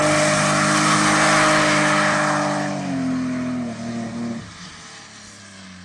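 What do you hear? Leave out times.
A BMW E30's engine pulling hard as the car approaches up a winding road: the revs climb, drop briefly.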